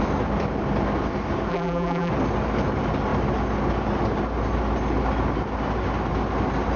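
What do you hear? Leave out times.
Train running through a rail tunnel: a loud, steady rumble and rattle of the wheels on the track, with a steady low drone through most of it.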